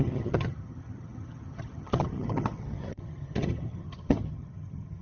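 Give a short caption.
Skateboard wheels rolling over concrete, with repeated sharp clacks of the board snapping and landing, over and over.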